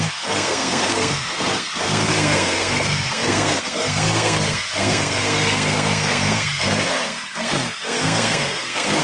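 Honda GX35 single-cylinder four-stroke brush cutter running under load while cutting grass, its engine pitch rising and falling every second or so as the throttle is worked and the cutting head meets the grass.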